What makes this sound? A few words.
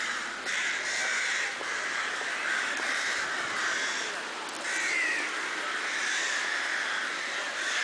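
animal calls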